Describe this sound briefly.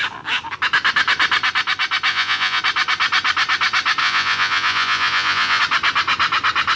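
Bird calls.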